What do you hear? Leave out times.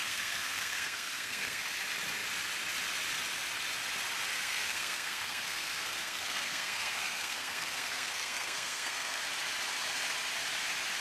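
Several battery-powered toy trains running at once on plastic track, their small motors and gearboxes giving a steady high-pitched whirring hiss with the rattle of wheels and wagons on the track.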